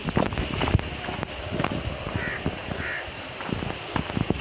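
Sandalled footsteps scuffing and crunching irregularly on a dry stony dirt path, with leaves brushing past. About halfway through, a bird gives two short calls.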